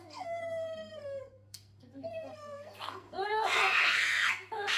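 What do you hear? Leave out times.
A golden retriever whining in several falling-pitched cries.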